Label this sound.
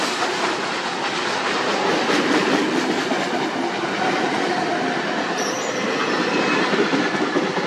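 steam train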